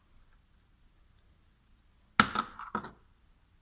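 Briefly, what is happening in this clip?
Metal clinks, taps and knocks of turbocharger parts and hand tools being handled on a workbench as the turbo is dismantled.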